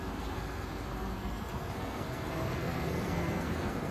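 Steady low rumbling noise of a petrol station forecourt, with a fuel dispenser pumping petrol through the nozzle into a car's tank.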